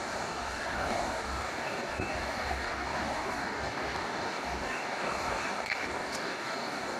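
Small rocky stream running steadily over a riffle, a continuous rush of water. A few sharp clicks come through it, about two, six and seven seconds in.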